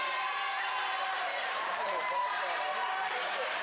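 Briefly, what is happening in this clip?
Basketball bouncing on a hardwood gym floor amid the overlapping chatter and shouts of players and spectators.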